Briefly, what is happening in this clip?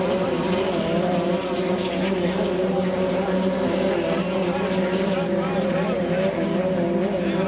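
2.5-litre class racing hydroplanes' inboard engines running at speed, a loud steady engine note whose pitch wavers slightly as the boats race.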